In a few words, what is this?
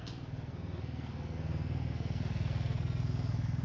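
motorcycle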